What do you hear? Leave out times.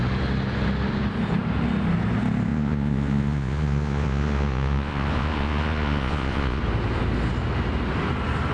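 Heavy diesel lorries and cars passing close by in slow, steady road traffic. Their engines run low and continuously, and the engine tones change now and then as one truck after another goes past.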